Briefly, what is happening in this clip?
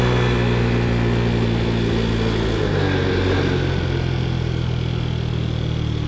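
GY6 scooter's single-cylinder four-stroke engine running under way.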